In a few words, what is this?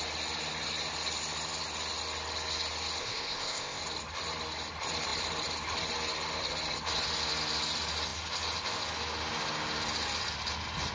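power drill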